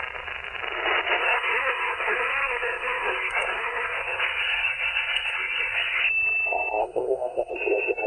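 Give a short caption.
Shortwave receiver audio in upper-sideband mode on the 27 MHz CB band: steady band-noise hiss while the receiver is tuned across the band.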